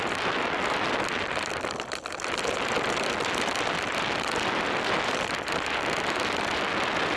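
Mountain bike's knobbly tyres rolling over a dry dirt and gravel singletrack, a steady gritty hiss.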